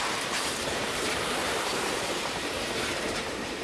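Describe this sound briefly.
Tennessee Valley Railroad excursion train's passenger cars rolling past, wheels clacking over the rail joints in quick clusters over a steady rumble.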